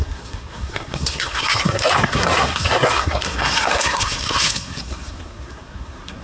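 A dog splashing and sloshing water in a tub of floating tennis balls, from about a second in until about four and a half seconds in, with wind rumbling on the microphone.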